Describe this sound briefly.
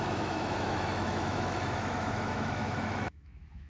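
Motor grader's diesel engine running steadily under load as the machine drives along, blading and mixing a layer of granular subbase gravel.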